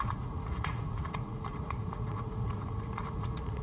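Light, irregular clicks and taps of small metal parts being handled: the little screws and bulb holder on the back of a classic VW speedometer's metal housing being worked loose by hand, over a faint steady hum.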